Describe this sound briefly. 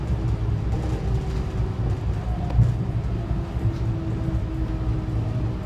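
Diesel railcar running and slowing into a station, heard from inside the carriage.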